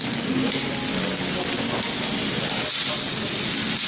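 Marinated beef sizzling steadily on a tabletop Korean barbecue grill, with a few sharp clicks of metal tongs against the grill, the loudest about three seconds in.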